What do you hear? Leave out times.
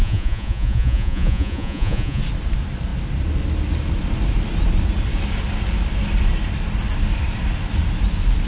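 A car driving on a wet street, heard as a steady low rumble of engine and road noise with a faint hiss of tyres on wet pavement.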